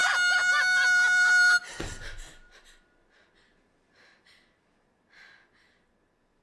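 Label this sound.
laughter, breathing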